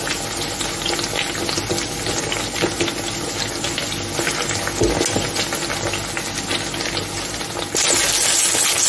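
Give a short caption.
Apple empanadilla, a wafer pastry wrapped round an apple slice, frying in hot oil in a frying pan: steady sizzling with many small crackles.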